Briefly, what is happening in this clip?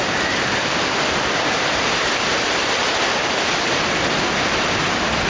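Ocean surf breaking and washing around the shallows.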